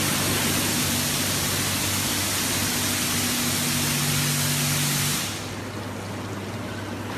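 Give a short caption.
Automatic rollover car wash running: a loud hiss of spraying water over a steady low machine hum.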